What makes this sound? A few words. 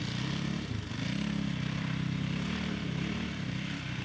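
dirt bike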